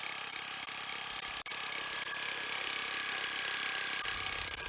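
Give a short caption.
Large power drill with a 36-inch bit boring through rock in the ground: a loud, steady motor whine with grinding.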